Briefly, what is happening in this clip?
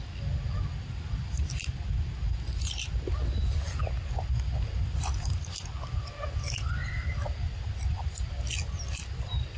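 Macaque handling and biting into crisp leafy greens: irregular crunching, tearing and rustling crackles, over a steady low rumble.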